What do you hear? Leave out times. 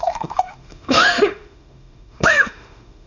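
A man coughing and gagging in four short bursts, spluttering on a mouthful of coffee in disgust.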